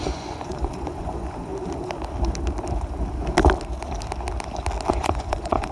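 Steady low rumble of wind and road noise on a handheld phone's microphone, with a few sharp knocks, the loudest about three seconds in and three smaller ones near the end.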